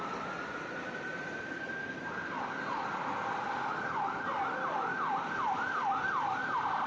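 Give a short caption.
Emergency vehicle siren wailing.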